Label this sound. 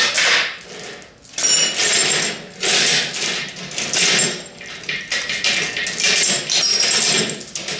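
metal clanking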